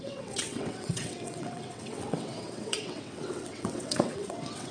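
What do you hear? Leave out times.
Close-up eating sounds: chewing and wet mouth smacks, with rice being squished by hand on a banana leaf, as a series of short irregular clicks.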